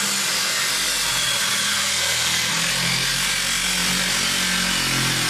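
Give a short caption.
Angle grinder with a cutting disc cutting through the steel bottom of a Land Rover bulkhead: a steady, harsh cutting noise.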